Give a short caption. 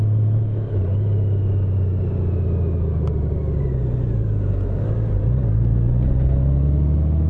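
Touring motorcycle engine running under way, its pitch rising and falling over and over as the bike speeds up, slows and changes gear, over a steady rush of road and wind noise.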